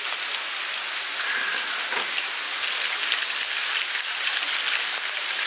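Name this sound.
hiss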